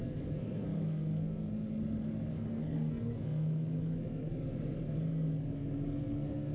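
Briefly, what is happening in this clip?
New Holland T7.210 tractor's six-cylinder diesel engine running steadily as the tractor drives along the road, heard from inside the cab.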